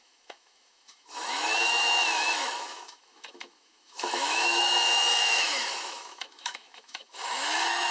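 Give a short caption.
Electric motor and lift fan of a 1960s Topre tin toy hovercraft, switched on from its wired remote.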